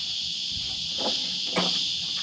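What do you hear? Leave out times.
Steady high-pitched drone of insects, with a few sharp clicks.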